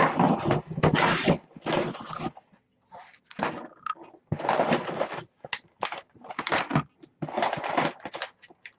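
Cardboard shipping box being pulled open and crumpled packing paper rustled as it is lifted out: a string of irregular tearing and crinkling noises with short pauses between them.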